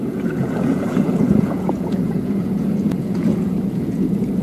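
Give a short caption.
Muffled underwater sound of a swimming pool heard by a submerged camera: a steady low rumble of moving water.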